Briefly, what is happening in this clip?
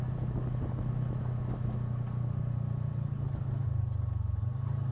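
Polaris RZR side-by-side's engine running steadily while driving off-road, its pitch dipping and rising a little with the throttle.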